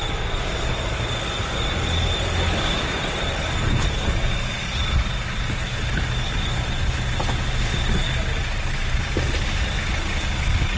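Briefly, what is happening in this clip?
Steady low engine and road rumble inside a delivery van's cab, with a faint steady high whine and an occasional knock or rattle.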